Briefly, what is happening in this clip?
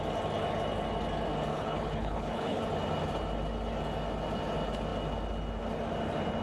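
Colas Rail Class 67 diesel locomotives, each with a V12 two-stroke diesel engine, running steadily as their test train rolls past, with rail and wheel noise from the coaches.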